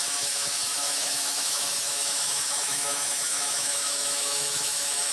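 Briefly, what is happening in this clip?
A handheld 300 W pulsed fiber laser cleaner buzzing steadily as its beam ablates rust from metal, a constant pitched rattle with a sizzling hiss on top.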